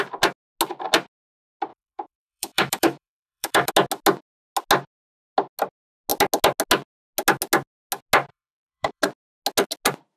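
Small magnetic balls snapping together one after another: sharp clicks in quick clusters of two to four, with short silent gaps between.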